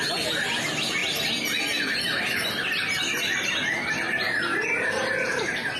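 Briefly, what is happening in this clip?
Many caged songbirds singing at once: a dense, unbroken chorus of overlapping chirps, trills and whistles.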